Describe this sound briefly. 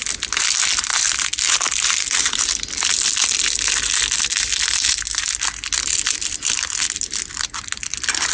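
Small clear plastic bag crinkling as fingers work green rubber O-rings out of it.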